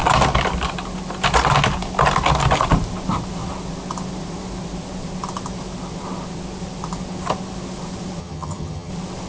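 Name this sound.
keyboard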